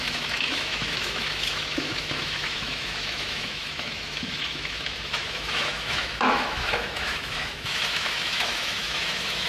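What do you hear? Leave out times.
Tuna, garlic, green onion and kimchi sizzling steadily in oil in a nonstick frying pan, stirred with a silicone spatula.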